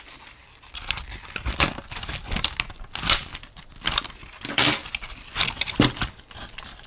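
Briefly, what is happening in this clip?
Close-up handling noise from taking apart a rusty diecast model car: gloved hands rustling against the model, with many short clicks and scrapes of small metal and plastic parts being pried and pulled.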